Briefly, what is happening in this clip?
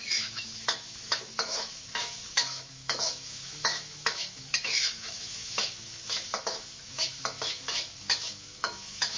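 Diced carrots, garlic and shallot sizzling in a little oil in a wok, while a metal wok spatula stirs them, scraping and clicking sharply against the pan many times at an irregular pace.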